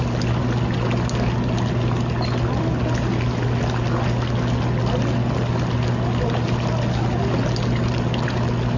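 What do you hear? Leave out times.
Pedicure foot spa running: water pouring and churning in the tub over a steady low motor hum.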